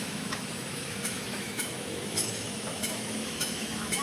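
Metal clicks from a screw jack being worked by hand under a truck, a sharp click about every half second to second, over a steady background hiss.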